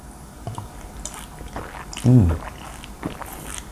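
Two men drinking beer from glass bottles: faint swallowing gulps and small mouth sounds, with one short falling vocal 'ahh' about two seconds in, the loudest sound.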